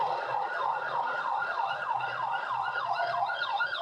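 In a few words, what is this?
siren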